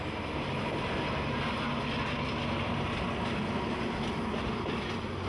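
Passenger train running along the tracks: a steady noise with a low hum and a few faint clicks.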